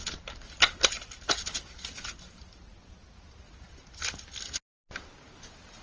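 Needle-nose pliers gripping and twisting a small brass part of an airsoft rifle: a run of faint metallic clicks and scrapes in the first couple of seconds, and a few more about four seconds in.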